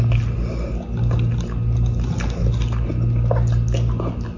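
A person chewing crunchy scorched rice crust (dokot), with scattered small crisp crunches and mouth clicks over a steady low hum.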